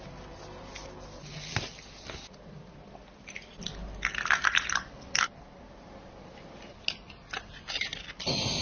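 Sauce and seasonings poured onto grated paste in a ceramic bowl, then a spoon stirring and scraping the mixture against the bowl. A cluster of crisp scrapes comes about three and a half to four and a half seconds in, and a steadier rasping near the end.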